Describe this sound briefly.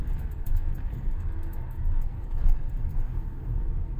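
Car heard from inside the cabin as it drives on in low gear: a steady low engine and road rumble, with faint, irregular high-pitched clicking and jingling on top.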